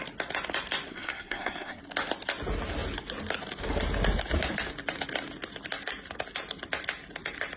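A lovebird biting and tearing at the edge of a paper tea packet with its beak: rapid, irregular crinkling and crackling clicks, with a brief low rumble about two and a half to four and a half seconds in.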